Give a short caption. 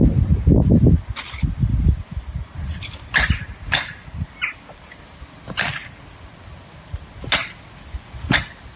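A girl's karate kiai.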